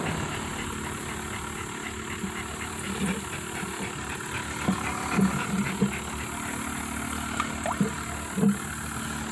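Small aerator pump humming steadily in a bait bucket of water, over a steady high buzz. Several short knocks and bumps between about four and a half and eight and a half seconds in, as the bucket and the fish in it are handled.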